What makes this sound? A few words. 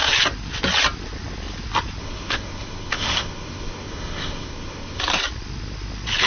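trowel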